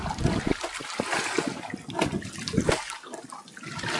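Sea water sloshing and splashing against the hull of a small outrigger boat in uneven gushes, easing off for a moment about three seconds in; the waves are picking up.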